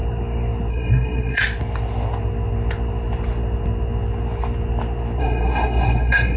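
A cigarette lighter clicking shut with a sharp click about one and a half seconds in, followed by a second, lighter click later on, over a steady low hum.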